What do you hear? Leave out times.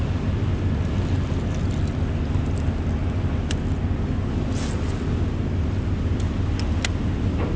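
A motor running steadily with a low hum.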